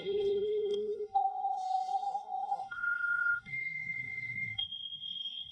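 A JBL loudspeaker playing a sequence of steady test tones that step up in pitch: five pure tones, each about a second long and each higher than the last, going from a low hum to a high whistle. The tones are being used to sound-test the amplifier board that drives the speaker.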